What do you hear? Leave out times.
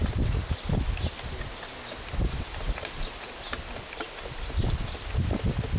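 A lamb sucking at a hand-held feeding bottle.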